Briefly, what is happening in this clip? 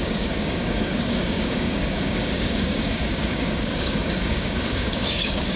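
Freight cars of a CSX manifest train rolling past at speed, a steady heavy rumble of wheels on rail.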